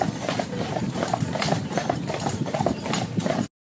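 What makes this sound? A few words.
horse hooves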